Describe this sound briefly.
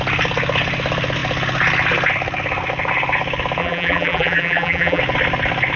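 Dense, continuous chorus of calling frogs and insects, a fast flickering chirr throughout, with a steady low hum underneath.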